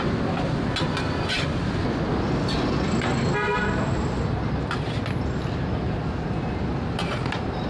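Metal ladle knocking and scraping in a large aluminium pot as steaming rice is stirred, in scattered sharp clicks over a steady street background. A short car horn toot sounds about three and a half seconds in.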